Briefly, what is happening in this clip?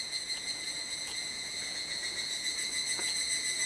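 An insect trilling steadily.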